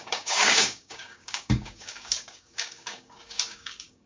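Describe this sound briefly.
Printed paper sheet being bitten and torn with the teeth.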